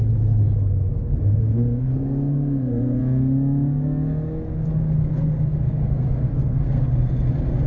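Citroën Saxo VTS four-cylinder engine pulling hard on track, heard from inside the cabin; the revs dip briefly about two and a half seconds in, then climb steadily through the second half.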